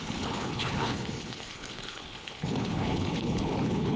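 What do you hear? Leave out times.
Marinated chicken sizzling steadily on a hot stone slab heated by a wood fire.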